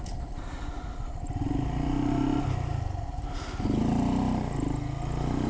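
Honda Grom's 125 cc single-cylinder engine pulling away under throttle, its pitch rising, dropping at a gear change about three and a half seconds in, then rising again.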